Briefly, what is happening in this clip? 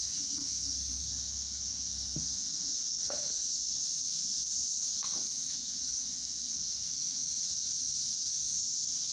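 Steady high-pitched chorus of insects, like crickets, running on without a break.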